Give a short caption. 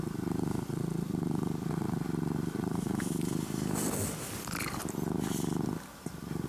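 An orange-and-white domestic cat purring steadily and close up.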